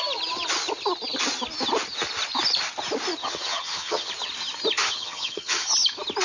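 Domestic chickens clucking, with a dense chatter of short, high peeping calls.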